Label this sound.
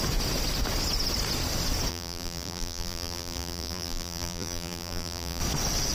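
insects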